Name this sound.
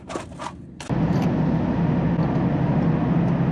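engine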